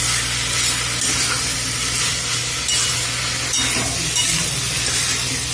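Metal spatula stirring chopped poi saag (Malabar spinach) and pumpkin cubes frying in a metal kadhai. There is a steady sizzle, with a few sharp scrapes and taps of the spatula against the pan.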